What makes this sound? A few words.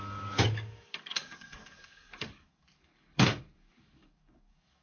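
lathe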